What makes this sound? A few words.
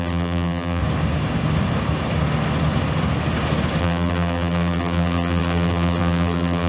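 combine harvester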